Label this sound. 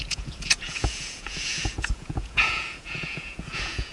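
breathing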